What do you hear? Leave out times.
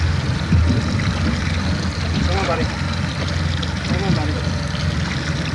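Boat's outboard engine idling with a steady low rumble, under wind buffeting the microphone and water washing along the hull.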